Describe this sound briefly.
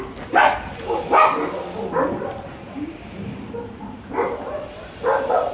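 A dog whining in a few short, pitched whimpers.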